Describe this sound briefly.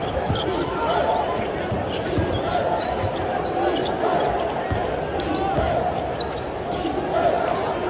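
Basketball dribbled on a hardwood arena court, with short knocks throughout, over the steady chatter of a large arena crowd.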